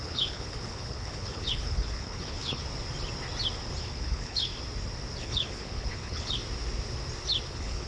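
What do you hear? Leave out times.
Outdoor insect chorus.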